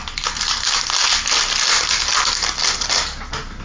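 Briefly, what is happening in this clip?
Hockey card packs being torn open, their wrappers crinkling and ripping in several bursts with short pauses between.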